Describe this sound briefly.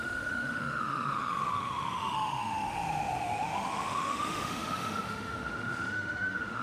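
Fire engine responding with its warning devices.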